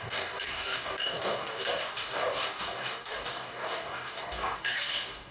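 Light clinks and knocks of kitchen utensils and dishes being handled, a scattered run of short sharp taps, some with a brief ring.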